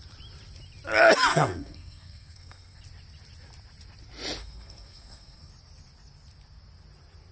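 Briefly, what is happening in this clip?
Two short voice-like calls with bending pitch.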